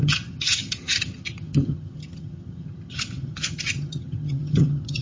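Steel parts of a Beretta Model 1934 pistol clicking and scraping against each other as the pistol is taken apart, the slide and barrel sliding free of the frame. It is a run of small clicks, with one sharper knock near the end.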